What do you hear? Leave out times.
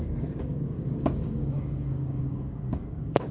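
Multimeter probe tips clicking against solder points on a circuit board.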